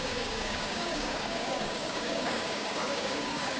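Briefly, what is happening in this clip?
Steady splashing of a small garden fountain, its water spurting over statues and falling into a basin.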